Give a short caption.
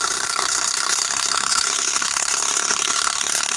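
Impact gun driving a lag bolt into a timber stair stringer.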